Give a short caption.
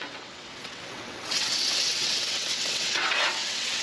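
Knife chopping zucchini on a cutting board in a run of sharp clicks.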